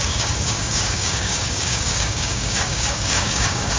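Microfiber cloth rubbed by hand over a truck's painted door panel, working in scratch-remover polishing compound to buff out fine scratches: faint swishing strokes about twice a second.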